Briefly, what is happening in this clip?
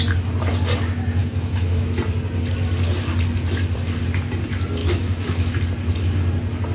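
Steady low hum under faint, scattered soft clicks and squishes of fingers mixing wet rice and sambar on a steel plate.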